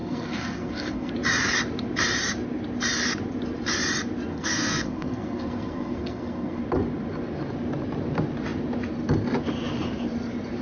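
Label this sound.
spray can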